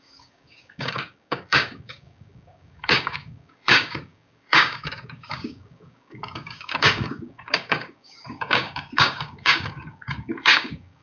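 Plastic snap clips of an HP 2000 laptop's screen bezel clicking into place as it is pressed down around the edge: over a dozen sharp clicks, irregularly spaced.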